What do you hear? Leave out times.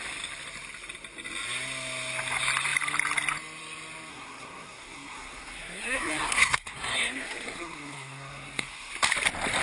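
Kawasaki JS550 stand-up jet ski's two-stroke engine revving up and down several times as its rebuilt motor is run in, over a steady rush of water. Several loud splashes come as the ski tips and the rider goes into the water.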